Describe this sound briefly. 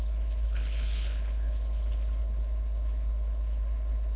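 Steady high-pitched chirring of insects in the bush, over a constant low hum.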